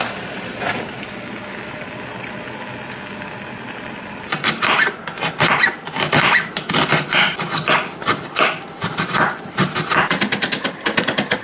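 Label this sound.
deep frying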